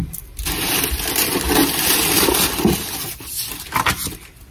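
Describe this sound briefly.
Tissue paper rustling and crinkling as it is pulled apart while a package is unwrapped, with scattered sharper crackles.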